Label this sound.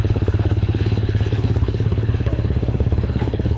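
dirt bike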